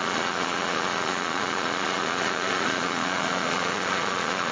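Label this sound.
lawn mower engine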